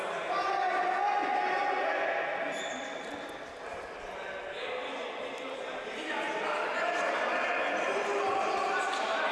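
Players' voices calling and shouting across a reverberant sports hall, with a futsal ball knocking a few times on the wooden court floor.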